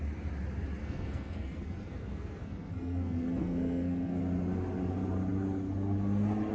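Truck diesel engine running under way, heard from inside the cab. The note swells about two and a half seconds in as the engine pulls harder, then holds steady.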